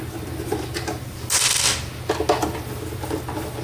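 A small metal screw clattering onto a tabletop about one and a half seconds in, followed by a few light clicks of hands and a screwdriver working on a plastic equipment case.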